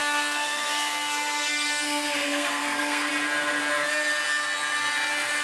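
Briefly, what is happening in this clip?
800 W spindle of a CNC-STEP 3040 CNC router, switching on suddenly and running steadily with a high whine while it mills concentric circular grooves into an end-grain hardwood board, with the hiss of the bit cutting wood.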